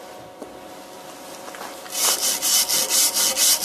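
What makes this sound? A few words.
chipping hammer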